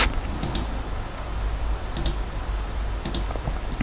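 A few faint computer mouse clicks, spread a second or so apart, over a low steady hum.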